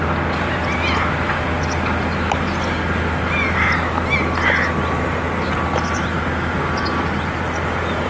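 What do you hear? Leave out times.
A flock of gulls calling in short, scattered cries over the steady low drone of a John Deere 6150R tractor's engine as it ploughs.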